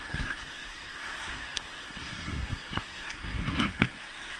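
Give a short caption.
Footsteps wading and splashing through shallow, rocky river water, with irregular sloshes and sharp knocks of shoes on stones.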